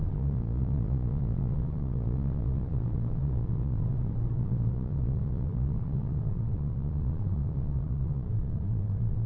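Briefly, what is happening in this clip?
Cupra Ateca 2.0 TSI (turbocharged four-cylinder) at high autobahn speed, heard inside the cabin: a steady roar of wind and tyres under the engine's drone.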